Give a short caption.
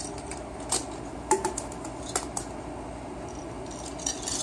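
Toys clattering and clicking as a baby handles and knocks them about.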